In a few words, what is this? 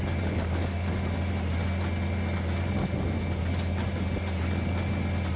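tractor engine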